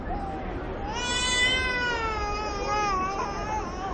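A long wailing vocal cry about a second in, lasting a little over two seconds, rising slightly then sliding down, over faint street chatter.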